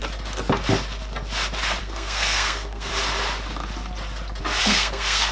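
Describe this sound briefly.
A cloth wiped over a bare wooden desktop, in repeated rubbing strokes.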